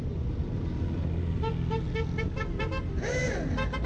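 Car horns beeping in a quick run of short toots, speeding up as they go and broken by a longer warbling note about three seconds in, over the steady engine and road rumble of a car on the move.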